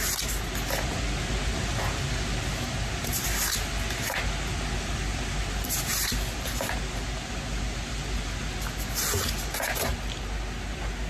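Tarot cards being handled one by one, each card giving a light snap or slap as it is flipped and laid down. The snaps often come in pairs, every second or two.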